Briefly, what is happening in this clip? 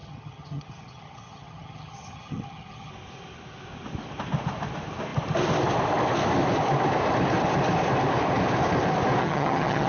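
A High Capacity Metro Train (HCMT) electric train passing at speed.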